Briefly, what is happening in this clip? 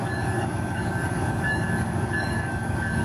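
HO scale model Amtrak diesel locomotive running as the train pulls away, a steady low hum under a thin high whine that climbs slowly in pitch as it speeds up.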